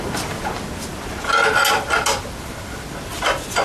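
Metal clamps clinking and rattling as they are handled and snugged onto laminated wooden keel timbers: a cluster of short ringing clinks about one and a half seconds in, and a couple of fainter clicks near the end.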